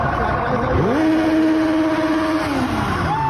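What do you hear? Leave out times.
Sirens wailing and sweeping up and down in pitch over the steady noise of a street crowd of football supporters.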